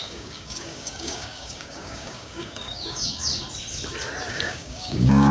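A few faint bird chirps, then about five seconds in a cow moos loudly, one long low call.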